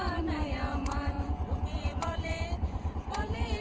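A river boat's engine running steadily under way, a fast, even low chug.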